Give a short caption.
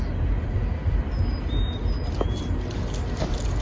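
Steady low rumble of a passing freight train.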